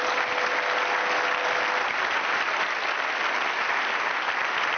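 Studio audience applauding, thinning slightly near the end. A thin, steady held tone sounds faintly under the clapping for the first two seconds.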